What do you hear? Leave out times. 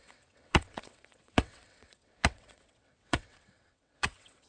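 An axe blade chopping into the ice on a frozen path.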